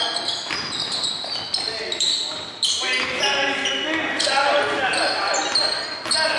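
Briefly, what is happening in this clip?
Basketball dribbled and bouncing on a hardwood gym floor, with sneakers squeaking and players' voices calling out, all echoing in a large gym.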